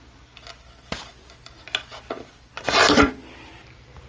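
Scattered plastic clicks and scraping from a ceiling smoke alarm being handled as its 9-volt battery is pried out, with a louder scrape and rustle about three seconds in.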